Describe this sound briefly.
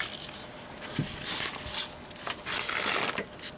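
Plastic engine undertray (sump shield) being handled and pushed up into its clips under a car.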